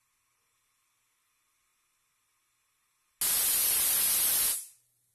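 Hawkins pressure cooker whistling: steam jets out past the pressure regulator in a loud hiss about three seconds in, lasting about a second and a half before dying away. This single whistle signals that full pressure has been reached.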